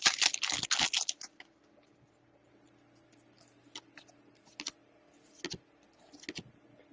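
Foil trading-card pack torn open and crinkled for about a second and a half, then the cards handled with a few soft scattered clicks and rustles.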